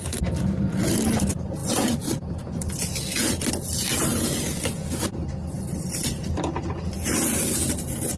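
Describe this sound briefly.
Masking tape being peeled off the edges of a painted canvas.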